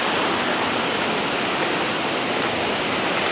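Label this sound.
creek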